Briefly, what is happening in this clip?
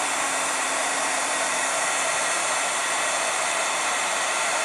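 Embossing heat gun blowing steadily with a constant hum as it melts embossing powder on a card panel.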